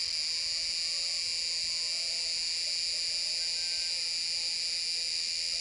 Ulupınar Mahallesi, Unnamed Road, Kemer/Antalya, Turkey - Cicada
A cicada singing with a beginning and an end, daytime
July 2017